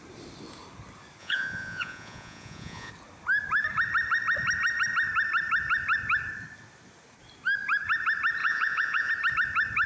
Soundscapes > Nature
A Black Woodpecker (Dryocopus martius) in an Austrian Wood (Burgenland) with different calls (warning) in the summer.